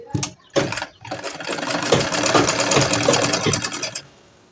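Domestic straight-stitch sewing machine sewing a lining onto a blouse back piece. A few short clicks and a brief burst come first, then it stitches in a fast, even run of about three seconds and stops abruptly.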